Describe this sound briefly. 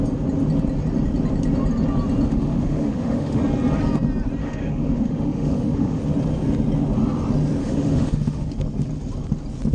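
Wind buffeting a bike-mounted action camera's microphone, with tyre rumble as a cyclocross bike is ridden fast over a dirt course. Scattered knocks and rattles come from the bike over bumps.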